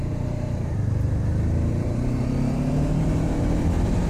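Motorcycle engine accelerating away, its pitch rising steadily and getting louder as it pulls through the gear.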